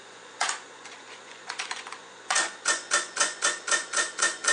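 A few light keyboard clicks as a command is typed, then a Shugart 800 8-inch floppy drive clicking in a steady rhythm, about four clicks a second for nearly three seconds, as it reads the disk directory.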